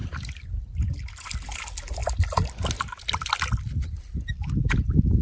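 Water splashing softly, with scattered light knocks.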